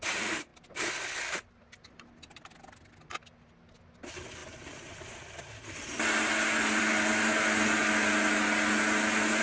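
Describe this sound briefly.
Countertop blender puréeing tomatoes, vegetables and olive oil into gazpacho.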